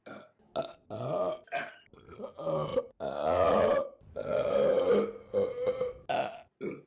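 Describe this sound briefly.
A woman burping loudly over and over, many burps in quick succession with abrupt breaks between them, most short and a few long and drawn out.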